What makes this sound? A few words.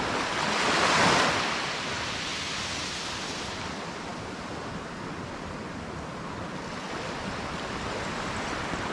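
ocean waves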